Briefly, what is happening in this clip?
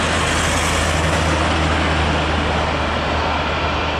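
Twin-engine jet airliner's engines at take-off power on the runway.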